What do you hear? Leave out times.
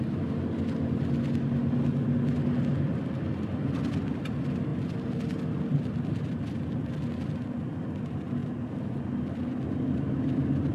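Lorry's diesel engine and road noise heard from inside the cab while driving, the engine note shifting up and down several times as the revs change.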